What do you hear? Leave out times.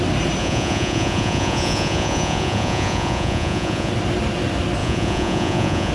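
SCM Tecmatic panel beam saw and its dust extraction running, a steady loud industrial noise.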